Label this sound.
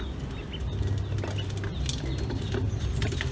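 duckling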